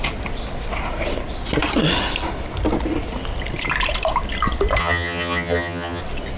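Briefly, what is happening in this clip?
A hand mixing rice with curry on a steel plate: scattered wet clicks and squishes.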